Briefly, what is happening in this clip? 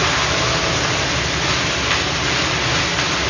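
Chicken and tofu sizzling as they stir-fry in a wok, a steady hiss, with a spatula knocking and scraping against the pan now and then.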